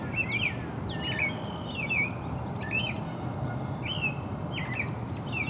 Backyard sounds on a spring evening. A lot of birds can be heard as well as some aircraft, passing cars, and the neighbor kid on a trampoline.
Minnesota, United States